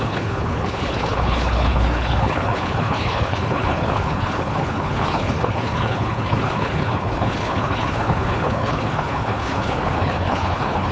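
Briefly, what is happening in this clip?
A pack of cruiser motorcycles riding at highway speed, a steady engine drone mixed with wind and road noise.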